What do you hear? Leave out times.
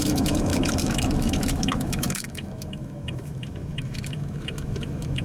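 Inside a moving car: road noise with rattling clicks.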